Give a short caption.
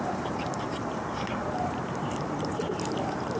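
Two cats chewing and crunching food from a plastic tub: small, irregular crunching clicks over a steady background noise.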